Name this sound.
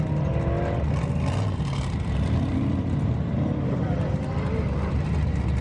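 car engine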